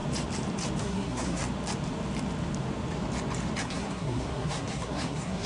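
Kitchen utensils clicking and scraping lightly and irregularly, about three small clicks a second, over a steady low hum of the kitchen.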